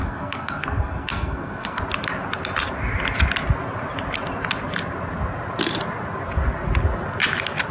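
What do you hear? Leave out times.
Foil seal of a plastic peanut butter tub crinkling and crackling in irregular clicks as it is peeled back by hand.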